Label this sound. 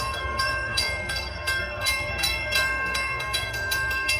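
crossing bell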